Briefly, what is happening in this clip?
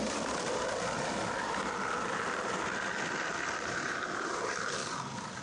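Skateboard wheels rolling over a rough concrete path.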